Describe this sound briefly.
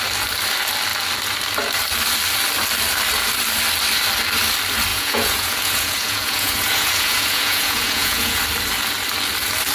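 Shell pasta sizzling in a steel pot over the heat while a wooden spoon stirs it, with a few sharp knocks of the spoon against the pot.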